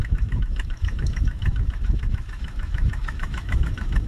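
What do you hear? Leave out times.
Single-cylinder diesel engine of a two-wheel walking tractor (power tiller) running hard as it pulls a loaded trailer through a straw-covered field. The engine gives a loud, rapid, even chugging knock.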